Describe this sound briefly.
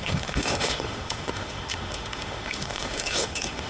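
A man eating by hand: scattered small clicks and clinks from his chewing and from his heavy metal bracelets and chains jangling as he moves.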